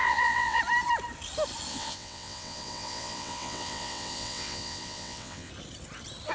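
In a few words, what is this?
dog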